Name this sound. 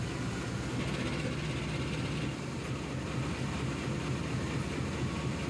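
diesel locomotive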